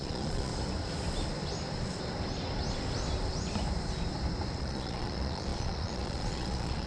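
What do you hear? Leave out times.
Spinning reel being cranked to retrieve a lure, with a row of light repeated ticks as the handle turns. Under it, a low rumble of wind on the microphone and a steady high-pitched insect drone.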